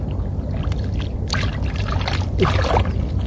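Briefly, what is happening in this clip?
Hands sloshing and splashing in shallow muddy water, scooping up mud and picking out snails: irregular short splashes and squelches over a steady low rumble.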